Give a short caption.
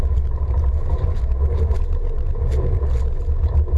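Truck driving through deep snow: a steady low rumble of the engine and tyres pushing through the snow.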